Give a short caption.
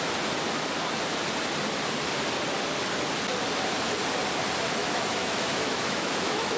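Waterfall and fast stream water rushing over rocks, a steady, unbroken rush.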